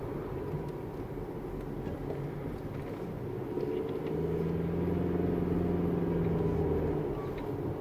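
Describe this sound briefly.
Car engine and road noise heard from inside the cabin.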